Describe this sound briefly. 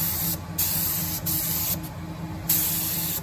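Gravity-feed air spray gun hissing in a series of short bursts as the trigger is pulled and released, spraying paint onto a car body panel.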